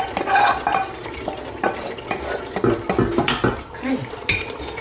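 A wooden spoon stirring tomato purée into frying palm oil, onion and pepper in a stainless steel pot, with irregular knocks and scrapes against the pot over a sizzle.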